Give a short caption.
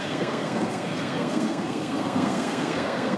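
Freight cars of a long intermodal train rolling past close by: a steady rumble of steel wheels on rail, with rapid clickety-clack over the rail joints and faint wavering high-pitched wheel squeals.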